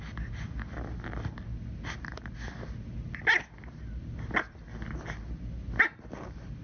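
A puppy giving short, sharp barks, three loud ones about a second apart in the second half, with fainter yips before them.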